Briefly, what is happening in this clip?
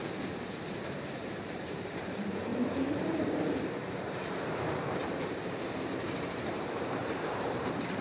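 Roach Gator Singulator roller conveyor running, its steel rollers turning as cardboard boxes ride over them and are separated into single file: a steady rolling noise with a few knocks as boxes bump along.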